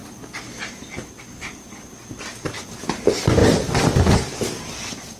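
Small dog tussling with a rope-and-ball tug toy: scattered rustles and clicks, then a cluster of louder knocks and scuffles about three seconds in.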